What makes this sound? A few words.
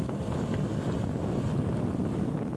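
wind noise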